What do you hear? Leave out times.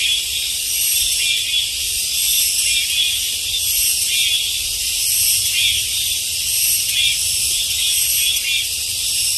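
Dense chorus of summer insects in forest, a steady high-pitched buzzing and trilling that pulses slightly without pause.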